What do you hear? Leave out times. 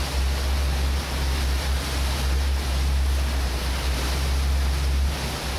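Steady rush of wind and breaking waves with a low rumble and a boat's engine droning underneath, heard from the helm of a cruiser running through four-foot waves.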